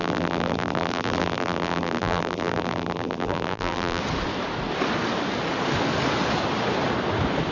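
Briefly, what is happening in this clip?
Whitewater river rapids rushing steadily, close to the water.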